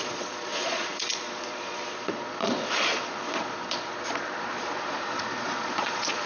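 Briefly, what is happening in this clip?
Sporadic small clicks, scrapes and rubbing of hand work on plastic dashboard trim panels as screws are started loosely with a screwdriver.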